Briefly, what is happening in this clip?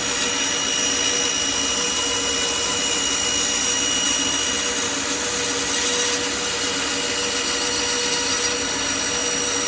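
Record Power BS 250 bandsaw running steadily, its blade cutting through a wooden board fed by hand: a continuous machine hum under the rasp of the cut.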